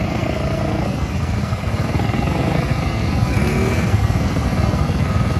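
Small off-road engines of quad bikes (ATVs) and a buggy running steadily.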